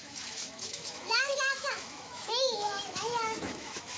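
A young child's high-pitched voice calling out twice in short, wavering phrases.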